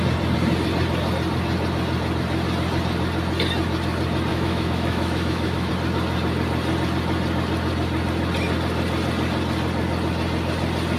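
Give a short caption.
A small boat's engine running at a steady speed while the boat is under way: a constant low drone that holds one pitch throughout.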